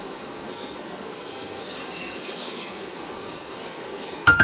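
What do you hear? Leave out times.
A steady hiss of noise with faint high chirps through it.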